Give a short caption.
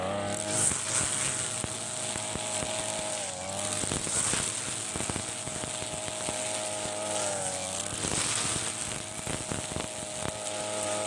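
Mitsubishi TB43 two-stroke brush cutter running at high revs while cutting grass with its spinning line head.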